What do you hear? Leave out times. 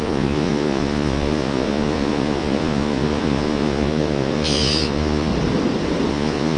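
Mountain stream rushing over rocks below a small waterfall: a loud, steady rush of water.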